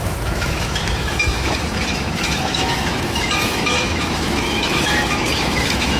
Soundscapes > Other
A windy day rocking small yachts in the marina causing masts and rigging to clang. Recorded on zoom h2n,